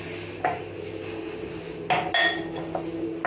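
Glassware clinking as it is handled on a hard counter: a few sharp clinks with a short ring, two of them close together just past halfway. A faint steady hum runs underneath.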